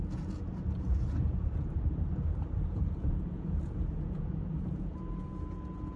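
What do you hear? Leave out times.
Steady low road and engine rumble of a moving car, heard from inside the cabin.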